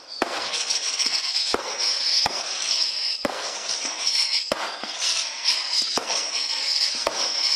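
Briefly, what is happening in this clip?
Brothers Pyrotechnics 48 Droning Diamonds barrage cake firing shot after shot, with sharp launch thumps and cracks.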